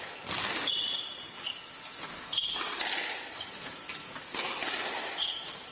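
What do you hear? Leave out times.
Squash rally.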